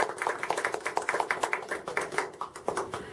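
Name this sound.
clapping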